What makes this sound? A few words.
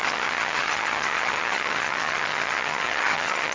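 audience applause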